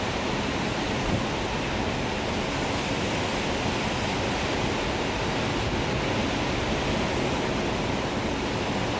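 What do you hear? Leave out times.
Steady, unbroken rush of the Lower Düden Waterfall pouring off a sea cliff into the Mediterranean, with surf at its foot.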